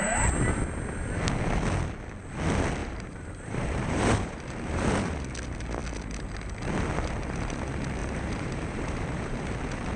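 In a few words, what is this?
model aircraft engine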